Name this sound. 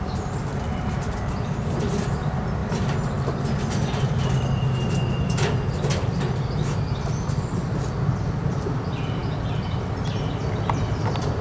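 birds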